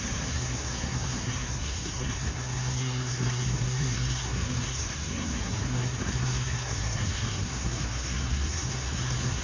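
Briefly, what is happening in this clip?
A steady low mechanical hum, like a motor or fan running, swelling and easing slightly in loudness.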